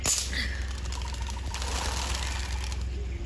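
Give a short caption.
Single shot from a .25-calibre Beeman under-lever PCP air rifle.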